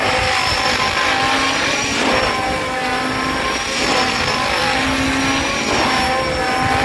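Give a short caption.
Electric SAB Goblin RC helicopter in flight: a steady whine of motor and rotor blades whose pitch drifts up and down.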